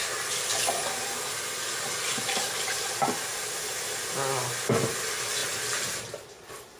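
Clams sizzling in a frying pan on very low heat, with three sharp knocks of a utensil on the pan as they are stirred. The sizzle fades out near the end.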